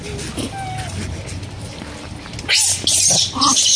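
Rhesus macaques calling: a faint short squeak about half a second in, then a loud run of harsh, noisy calls lasting about a second and a half near the end.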